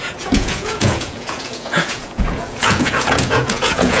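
A dog playing with a plush ball on a tile floor: quick clicks and scuffles of its paws on the tiles, with a few short vocal sounds from the dog, most of them between about three and four seconds in.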